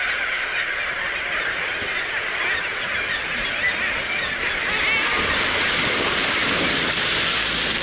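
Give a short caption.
A seabird colony calling en masse, many birds at once in an overlapping clamour.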